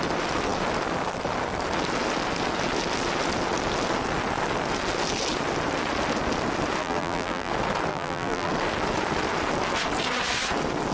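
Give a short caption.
Heavy wind buffeting the microphone on a Honda CBR150R running at about 130 km/h, with its single-cylinder engine revving high underneath.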